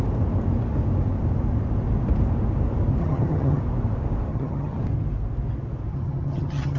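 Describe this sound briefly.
Steady low rumble inside a car's cabin: the car's road and engine noise.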